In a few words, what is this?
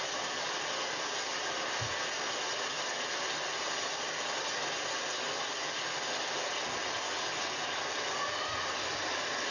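noise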